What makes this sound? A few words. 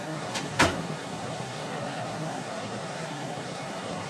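room tone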